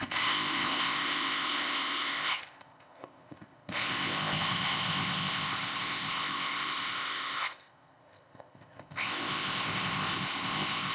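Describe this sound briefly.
Cordless drill with a 5 mm metal bit drilling the heads off the rivets of a window handle base.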